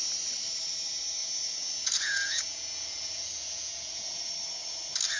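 Phone app's camera-shutter sound firing twice, about three seconds apart, as selfie photos are taken from the DWI X35 quadcopter. Under it runs the steady high whine of the small quad's motors and propellers as it hovers.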